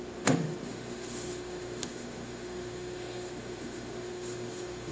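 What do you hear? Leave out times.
Hands rubbing and smoothing fabric flat on a work table: a short rustle.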